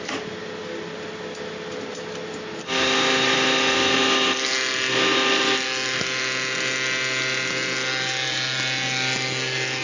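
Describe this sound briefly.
Woodworking machines running in a series of short clips that cut abruptly from one to the next.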